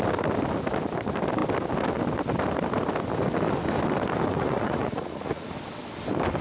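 Wind buffeting the microphone on a moving motorboat, a loud rushing noise with rapid irregular gusts, easing briefly about six seconds in.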